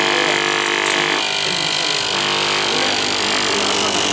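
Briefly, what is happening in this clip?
Electric straight-knife cloth cutting machine running with a steady motor hum as its reciprocating blade cuts through stacked layers of lycra fabric.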